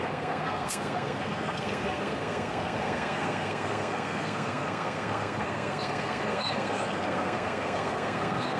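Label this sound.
machinery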